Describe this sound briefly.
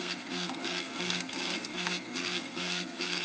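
Home-built HyperCube CoreXY 3D printer printing: its stepper motors hum in tones that shift in steps as the print head moves, over the steady whir of the part-cooling fan.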